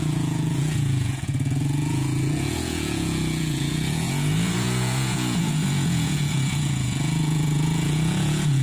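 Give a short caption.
Small commuter motorcycle engine running loudly and unevenly, its revs rising and falling as the bike is worked through deep mud under heavy load.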